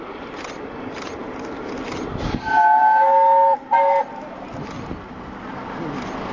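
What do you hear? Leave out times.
Steam locomotive Tornado, a Peppercorn A1 Pacific, approaching at speed on the main line.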